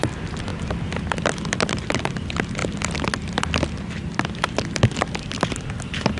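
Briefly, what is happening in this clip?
Light rain pattering.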